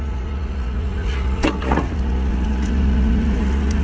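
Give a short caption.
Small SDLG crawler excavator's diesel engine running hard under load, growing steadily louder as the machine drags itself up a muddy bank on its bucket.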